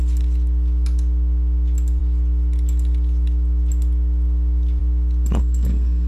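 Computer keyboard keys clicking irregularly, a dozen or so light taps, over a steady low hum.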